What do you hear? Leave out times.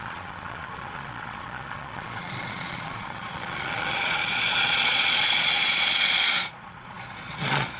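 Wood lathe running while a hand-held turning chisel scrapes and cuts into the face of the spinning wood.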